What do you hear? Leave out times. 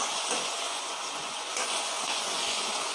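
Chilli chicken sizzling in a wok as a metal spatula stirs and tosses it in its freshly added arrowroot-slurry sauce, a steady frying hiss with scattered sharp clicks of the spatula against the pan.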